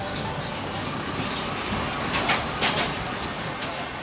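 Passenger train running, heard from inside the carriage: a steady rumble of the ride with a few sharp clacks just past the middle.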